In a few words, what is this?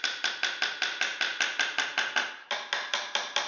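hammer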